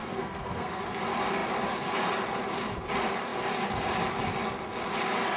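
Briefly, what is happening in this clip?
Cobra oxy-fuel welding torch flame hissing steadily against steel being heated to a molten puddle.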